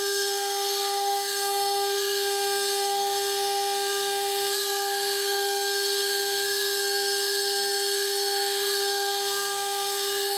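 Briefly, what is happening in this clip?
2.2 kW water-cooled Chinese spindle on a CNC wood router, on its first test run.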